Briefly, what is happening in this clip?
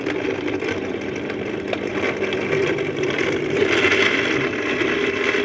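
Electric blender running under load, chopping chunks of pineapple, carrot, beetroot and ginger into a pulp for juice.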